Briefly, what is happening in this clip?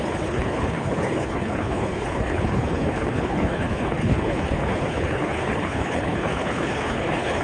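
Ocean surf breaking and washing up the beach in a steady rush.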